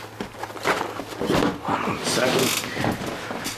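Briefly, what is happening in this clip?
Cardboard and packaging being handled as a taped white box is cut open with scissors.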